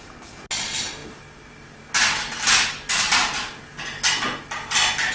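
Dishes and cutlery clattering and scraping in a kitchen: a run of short scrapes, about two a second, starting a little over one and a half seconds in.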